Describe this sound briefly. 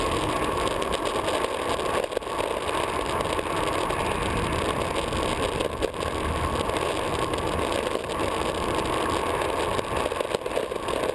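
Steady roar of a downhill skateboard's wheels rolling fast on asphalt, mixed with wind rushing over the board-mounted camera.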